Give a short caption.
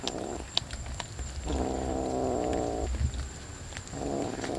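Domestic cat growling over raw fish it is eating.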